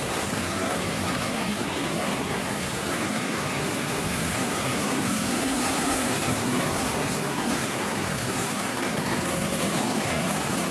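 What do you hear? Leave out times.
A pack of quarter midget race cars running laps on a dirt oval, their small engines making a steady, loud drone with a wavering whine as they pass.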